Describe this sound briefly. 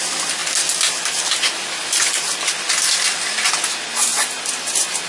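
Hands handling small plastic Lego pieces and a plastic parts bag: irregular crinkles and sharp plastic clicks.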